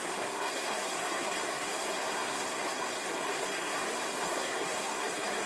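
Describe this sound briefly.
Steady rushing water noise of aquarium filtration running, with a few faint steady high-pitched tones over it.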